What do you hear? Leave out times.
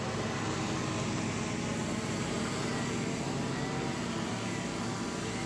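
A motor running steadily with a low hum whose pitch rises and falls at times.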